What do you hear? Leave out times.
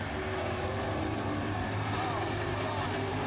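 Dirt-track race cars' engines running at speed around the oval, a steady loud din heard from the grandstand.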